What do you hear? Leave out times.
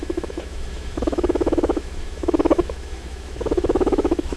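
Guinea pig purring in five short bursts, each a rapid run of pulses, over a low hum.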